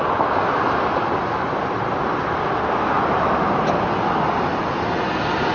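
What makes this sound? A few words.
traffic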